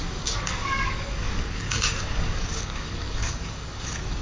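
Scissors snipping through thin cloth: a string of short, separate cuts spread over several seconds.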